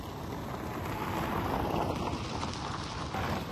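Electric golf cart driving past on a gravel driveway, its tyres crunching on the gravel: the sound grows as it approaches, is loudest about one and a half to three and a half seconds in, then begins to fade as it moves away.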